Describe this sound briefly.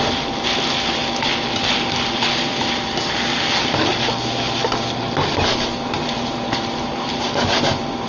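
Spaghetti and bacon sizzling in oil in a frying pan while being stirred and tossed with chopsticks.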